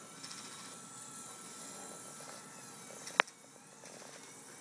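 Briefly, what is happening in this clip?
Small electric motors and plastic gears of a home-built LEGO remote-control dump truck whirring faintly as it drives, the whine wavering up and down in pitch with speed.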